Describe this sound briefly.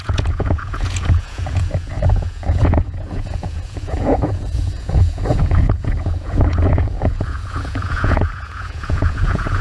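An 81-litre wave windsurf board planing fast over chop: water rushing and spraying past the hull, with frequent slaps as it hits the chop, and a heavy rumble of wind on the microphone.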